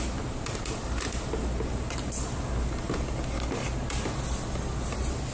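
Scattered light clicks and taps, irregular and a second or so apart, over a steady low hum.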